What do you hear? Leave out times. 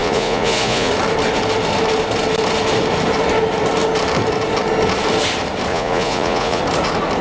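Narrow-gauge heritage train running along the track, heard on board: a steady rolling rumble of wheels on rail.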